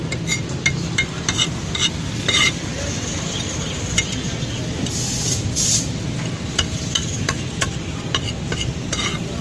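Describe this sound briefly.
Large knife cutting and chopping fish on a thick wooden chopping block: irregular sharp knocks of the blade striking the wood.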